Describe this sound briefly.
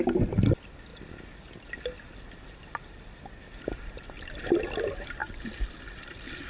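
Swimmers' strokes heard underwater in a pool: muffled rushing and gurgling of water and bubbles over a low steady background.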